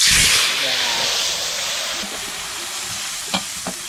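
Beaten egg poured into hot oil in an iron wok, sizzling loudly at once and then slowly dying down. Two light clicks near the end.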